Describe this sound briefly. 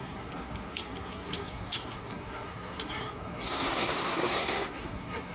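A man eating sweet potato noodles (suanla fen) with chopsticks.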